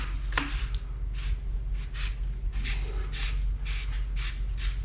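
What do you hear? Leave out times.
Barrel tube of a Milwaukee battery-powered grease gun being screwed by hand into the gun's head.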